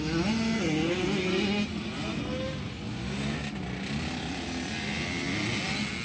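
Small youth motocross dirt bike engines running on a dirt track, their pitch rising and falling as the riders open and close the throttle.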